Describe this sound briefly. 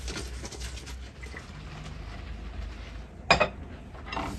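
Dishes being hand-washed in a stainless steel kitchen sink: tap water running and splashing.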